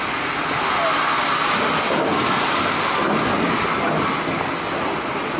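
Steam tank locomotive Kitson & Co A.No.5 moving off slowly with steam hissing from around its cylinders. About four chuffs, roughly a second apart, sound over the hiss.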